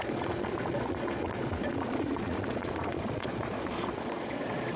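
Water boiling in a small pot on a canister gas stove: steady bubbling with many small irregular pops and crackles.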